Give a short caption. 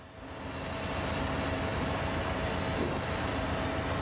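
Steady drone of an Amtrak diesel locomotive running while it is refuelled, with a faint steady hum through it.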